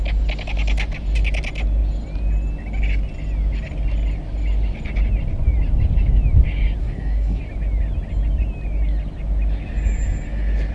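Small birds chirping in the bush, many short rising and falling calls, over a steady low rumble. A quick rattling run of clicks comes in the first two seconds, and the rumble swells briefly about six seconds in.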